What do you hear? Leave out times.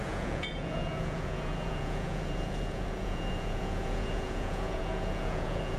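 Steady machinery noise from a tuna carrier ship and its cargo-crane winch as it lowers and hoists slings of bluefin tuna.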